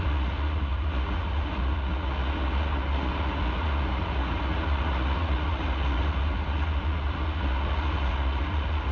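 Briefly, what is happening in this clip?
Motorcycle riding at a steady speed, heard from on the bike: the engine runs evenly under a constant rush of wind and road noise, with no gear changes or revving.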